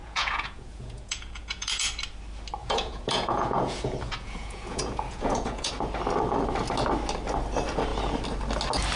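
Metal bracket, bolt and nut being handled and fitted together by hand, giving scattered light clicks and clinks, with soft handling rustle in between.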